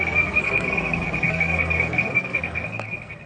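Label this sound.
stream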